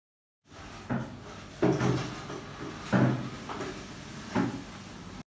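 Handling of a plastic popsicle mold and the frozen popsicle: about five knocks and clunks of hard plastic over a steady low background. The sound cuts in about half a second in and cuts off suddenly near the end.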